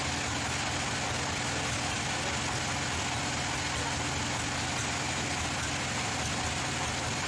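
A band sawmill's engine idling steadily, with no cut in the wood.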